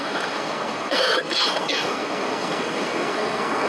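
A person coughing, a short burst of three or four quick coughs about a second in, over a steady background hiss.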